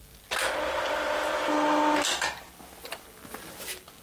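The front rigging link of a d&b XSL loudspeaker cabinet sliding out in its metal rigging strand for about two seconds, then clicking twice as it seats and locks, connecting the two parts of the array.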